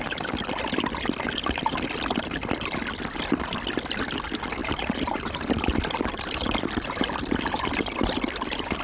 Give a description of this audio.
Dual MS recording of water flowing over rocks down a small cascade combined with hydrophone recording from the frozen surface of the pool into which the water is flowing.